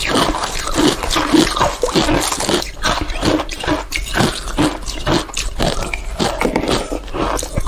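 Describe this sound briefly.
Close-miked chewing and crunching of matcha-dusted ice, two people's eating sounds layered together: a dense, continuous run of crisp crunches and cracks.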